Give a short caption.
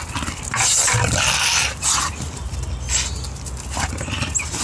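Two pit bulls mating, heard as short, irregular bursts of breathing and scuffling.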